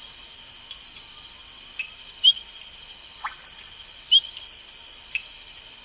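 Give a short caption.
Night chorus of crickets and other insects with a steady high trill.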